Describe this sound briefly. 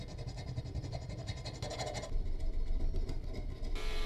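A metal file rasping back and forth over a soldered repair on cast iron, with quick uneven strokes.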